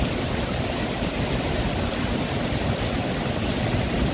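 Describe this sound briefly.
Waterfall pouring over a broad rock ledge into a pool: a steady, even rushing of falling water.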